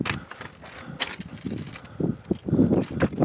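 Irregular light clicks and knocks over a faint background, with a few louder rushes of noise near the end.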